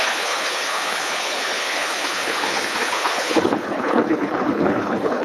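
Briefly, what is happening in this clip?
Heavy rain hissing steadily in a thunderstorm.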